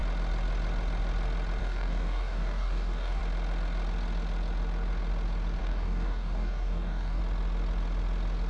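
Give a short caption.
Caterpillar D5N bulldozer's six-cylinder diesel engine idling steadily just after start-up, warming the oil before an oil change.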